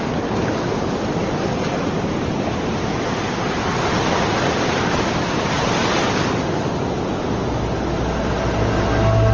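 Ocean surf washing in a steady rush of breaking waves, swelling a little midway. A low rumble builds in the last second.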